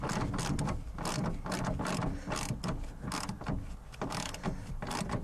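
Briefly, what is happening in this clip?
Hand ratchet clicking rapidly while tightening a bolt.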